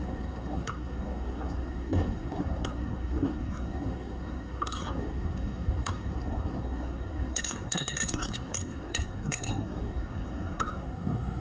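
Metal spoon stirring a liquid dipping sauce in a ceramic bowl, clinking against the bowl now and then, with a quick run of sharper, louder clinks a little past the middle.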